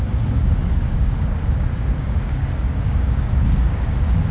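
Songbird giving a series of short, thin, high whistled notes, some gliding slightly in pitch, over a steady low outdoor rumble.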